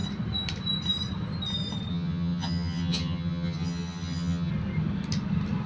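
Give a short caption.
Toy RC car's small electric drive motor whining faintly as the car shuffles back and forth, with scattered clicks.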